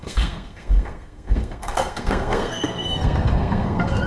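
Footsteps on a hardwood floor, then a house door opening with a sharp click about halfway through. After it, outdoor air with birds chirping.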